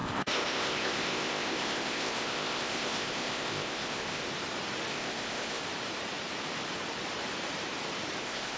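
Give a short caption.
Waterfall rushing: a steady, even noise of falling water.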